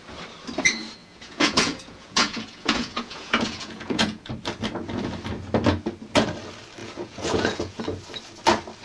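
Irregular knocks, bumps and scrapes of a ceiling loft hatch panel being pushed up and shifted aside by hand, the sharpest bumps about a second in and near the end.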